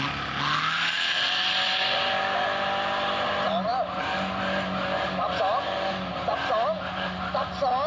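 Diesel 4x4 pickup engine revving hard under full load on an off-road hill climb, its pitch rising in the first second and then held at high revs. A voice is heard over the engine in the second half.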